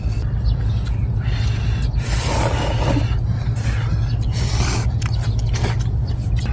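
People eating instant ramen with chopsticks: irregular short slurps and chewing, one longer slurp about two and a half seconds in, over a steady low rumble.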